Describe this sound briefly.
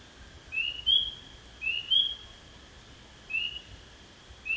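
Spring peepers calling at night: short rising peeps, about ten of them, some in quick pairs, from more than one frog.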